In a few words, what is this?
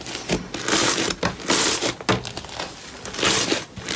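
slime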